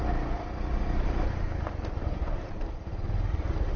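Motorcycle engine running at low road speed on a rough dirt track, with a few brief knocks.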